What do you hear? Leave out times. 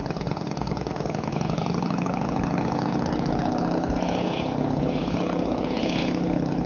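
A vehicle engine running steadily at low revs.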